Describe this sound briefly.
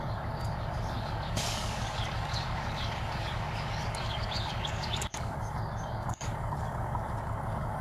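Steady low rumble of a truck engine running, with faint hoofbeats of a mule walking on pavement.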